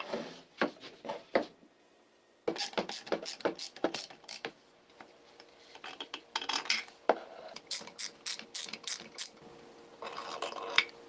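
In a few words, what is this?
hand tools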